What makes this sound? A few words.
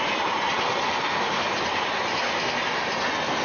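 passing train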